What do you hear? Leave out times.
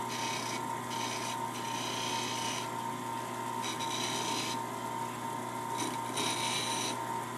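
A flat file rubbing against a rosewood bead piece spinning on a small woodturning lathe, filing its inlaid silver wire flush. The rasping comes and goes in short strokes over the lathe's steady motor hum.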